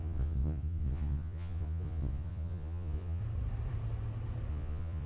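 Steady low engine hum under wind on the microphone, with a few light rattles about a half and one and a half seconds in.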